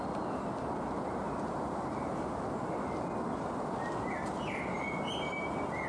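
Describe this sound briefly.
Songbirds chirping and calling in short rising and falling notes over a steady background rush of noise.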